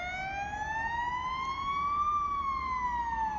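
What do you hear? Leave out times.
Emergency vehicle siren.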